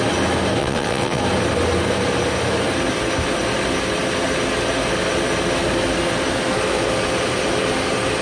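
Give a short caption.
Hafco AL-356V metal lathe running with its chuck spinning, a drill in the tailstock cutting into the turning workpiece.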